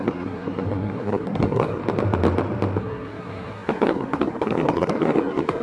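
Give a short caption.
Dense fireworks barrage: a loud, continuous mass of bangs and crackling.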